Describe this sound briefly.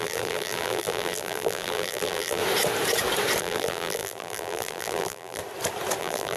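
Bushcraft knife used as a drawknife, scraping and shaving bark off a green log in a rapid series of short strokes and clicks, over the steady rush of a stream.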